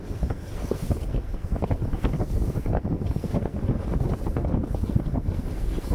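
Strong gusty wind buffeting the microphone, rumbling and rising and falling in gusts, over choppy water around the boat. A storm wind of about force 6 by the speaker's estimate.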